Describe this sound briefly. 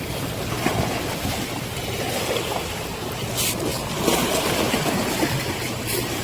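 Small waves washing steadily against a rock seawall, with wind noise on the microphone. A few short sharp clicks.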